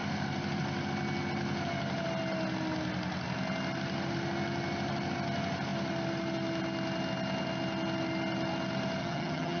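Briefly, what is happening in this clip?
Case 530CK tractor-backhoe engine running steadily while the backhoe digs.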